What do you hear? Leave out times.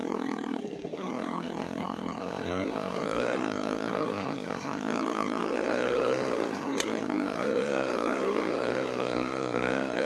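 Dirt bike engine under load on a climb, its pitch rising and falling again and again with the throttle.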